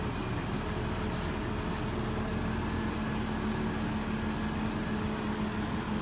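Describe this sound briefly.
Steady drone of a crane's engine and hydraulic pump working a BSV KSII 700-litre clamshell grab, with a held tone that wavers slightly in pitch.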